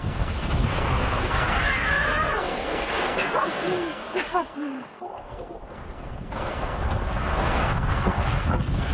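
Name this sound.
skiing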